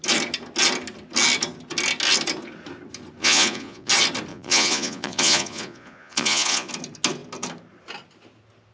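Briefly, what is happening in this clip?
Hand ratchet wrench clicking in quick runs of strokes as it turns bolts.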